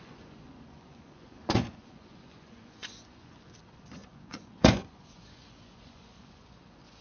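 Fittings of a Dongfeng M5 van being opened and shut by hand: two solid clunks about three seconds apart, with a few lighter clicks between them.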